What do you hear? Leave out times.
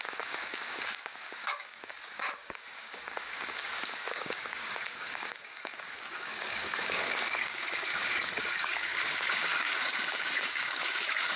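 Light rain falling steadily.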